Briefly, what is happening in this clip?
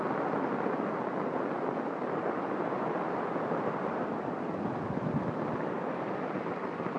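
Heavy rain pouring down in a steady, dense downpour.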